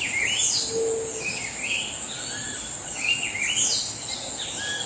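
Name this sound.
birds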